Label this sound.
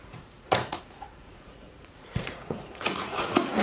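whistling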